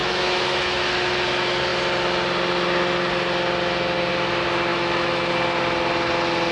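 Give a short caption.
Steady engine drone with several held tones over a noisy hum, slowly growing louder.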